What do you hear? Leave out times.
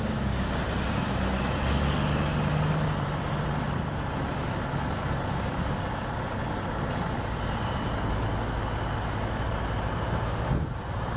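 Mack E7 12-litre inline-six turbo diesel running, its engine speed rising and falling a few times.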